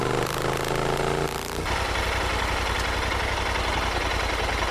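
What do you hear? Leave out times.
Royal Enfield Interceptor 650's parallel-twin engine through AEW TE101 exhausts, running steadily.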